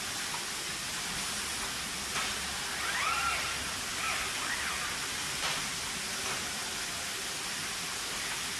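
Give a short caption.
Robotic resistance spot welding on a car body: about a dozen short, sharp cracks at irregular gaps as the weld guns fire, over a steady hiss of the factory.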